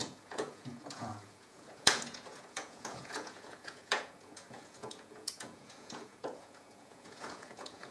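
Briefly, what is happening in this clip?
Scattered sharp clicks and taps with soft rustling as rubber-gloved hands push a DDR3 RAM stick into its motherboard slot and brush against the cables inside a desktop PC case.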